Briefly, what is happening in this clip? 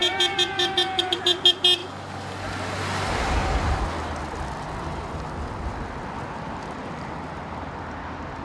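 Small car's engine running as it pulls away.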